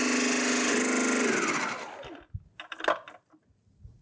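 Magimix Cook Expert food processor running its motor under the pressed-down lid to juice a lemon, a steady whine that winds down and stops about two seconds in. A few short plastic knocks follow as the lid is handled.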